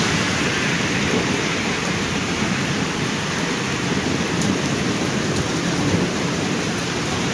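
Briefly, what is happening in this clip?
Heavy rain mixed with hail pouring down on a street and pavement: a steady, dense hiss.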